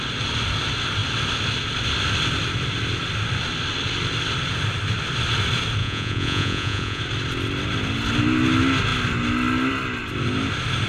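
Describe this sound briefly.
KTM 450cc single-cylinder four-stroke motocross bike's engine running hard as it is ridden across desert sand, the revs rising and falling with the throttle.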